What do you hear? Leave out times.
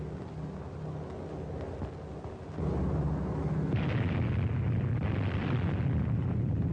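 A low, steady drone of bomber engines.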